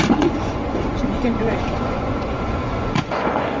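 A plastic water bottle tossed and landing on concrete pavement, two short sharp clacks: one just after the start and a louder one about three seconds in.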